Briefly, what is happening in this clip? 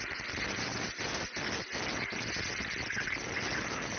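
Steady loud hiss of noodles and vegetables sizzling in a wok over a high-pressure gas burner, broken by a few very brief dropouts.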